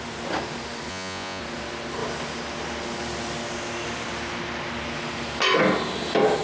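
Steel aftermarket bumper clanking twice against the truck's frame mounts as it is lifted into place, the first clank the louder and ringing on briefly.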